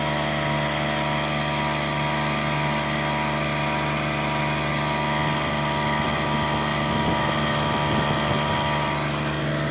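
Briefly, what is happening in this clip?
Small Mariner outboard motor running steadily at cruising throttle, with the wash of the boat's wake.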